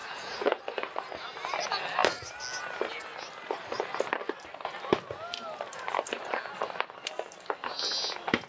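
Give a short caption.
Aerial fireworks going off in a rapid, irregular series of bangs and crackles.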